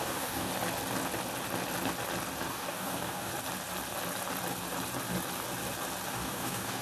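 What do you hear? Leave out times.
Steady rain, an even hiss of falling drops.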